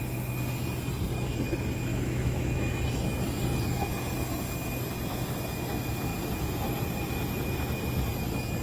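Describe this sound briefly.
Steady whine and hum of jet airliners on an airport apron, with constant high-pitched tones over a low drone.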